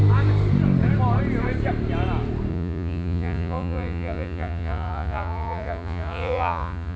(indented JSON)
{
  "title": "Wenhua Park, Beitou, Taipei City - Drunkard",
  "date": "2013-09-16 18:52:00",
  "description": "A group of alcoholics is a dispute quarrel, Traffic Noise, Zoom H4n+ Soundman OKM II",
  "latitude": "25.14",
  "longitude": "121.50",
  "altitude": "19",
  "timezone": "Asia/Taipei"
}